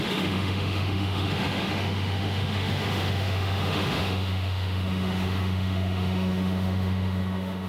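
Kubota rice combine harvester running steadily while cutting a rice crop: a constant deep engine drone with machinery noise over it, dipping briefly in level near the end.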